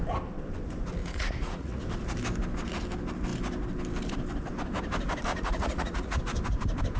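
A run of quick, dry scratching sounds, sparse at first and growing dense and rapid from about three and a half seconds in.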